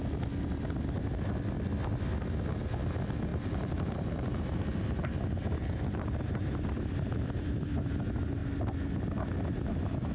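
BMW G310 R's single-cylinder engine running steadily at highway cruising speed, under a constant rush of wind over the microphone.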